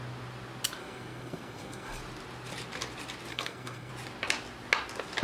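Scattered light clicks and crinkles of a plastic produce package and its paper label being handled, over a steady low hum.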